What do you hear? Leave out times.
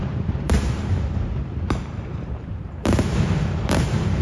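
Daytime aerial fireworks shells going off in a string of sharp bangs at uneven intervals, some in quick pairs, over a steady low rumble.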